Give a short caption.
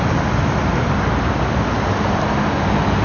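Steady engine rumble and road noise of a motor vehicle, heard from on board as it drives along.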